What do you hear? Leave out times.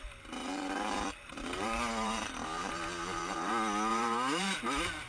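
Yamaha YZ85 dirt bike's two-stroke engine being ridden hard, its pitch climbing and falling again and again as the throttle is opened and shut.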